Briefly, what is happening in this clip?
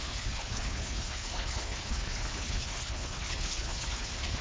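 Steady rain falling.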